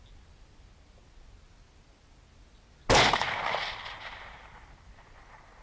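A single rifle shot from a suppressed 6.5 Grendel AR-type carbine (Lone Star Armory TX15) about two and a half seconds in, with a sharp crack that dies away over about a second and a half. Before it there is only faint outdoor background.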